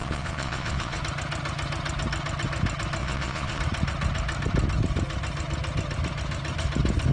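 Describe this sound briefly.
A Hinota HG Gold 155 DI walking tractor's single-cylinder diesel engine running steadily under load while pulling a plow through dry soil, with a rapid, even chug.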